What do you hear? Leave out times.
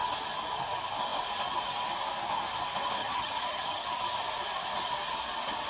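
Sawmill band saw running steadily: a continuous whirring hiss with a few steady tones over it.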